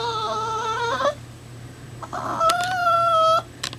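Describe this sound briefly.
Italian greyhound puppy crying.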